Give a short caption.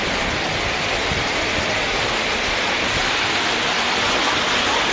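Steady rushing wash of an indoor fountain's water jets, mixed with the general noise of a shopping-mall atrium.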